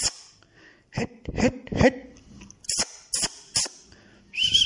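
A string of short, sharp hissing clicks, then about four and a half seconds in a steady high whistle held for about a second and a half.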